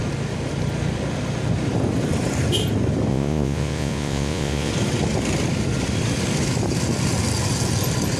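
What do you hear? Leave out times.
Motor scooter engine running steadily while riding, with wind and road noise and other motorcycles around.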